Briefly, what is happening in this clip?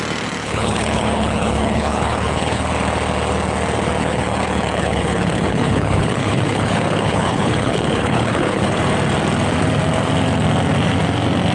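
Small minibike engines running loudly.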